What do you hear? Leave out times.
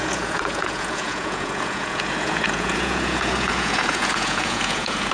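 Audi RS7 Performance's twin-turbo 4.0-litre V8 running gently as the car rolls slowly past on wet tarmac, a steady low hum with scattered sharp ticks and pops over it.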